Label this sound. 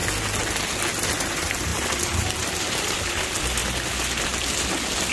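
hail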